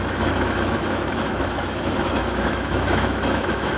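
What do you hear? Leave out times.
Steady road and engine noise inside a car's cabin at highway speed.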